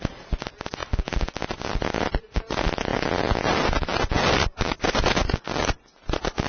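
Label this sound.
microphone crackle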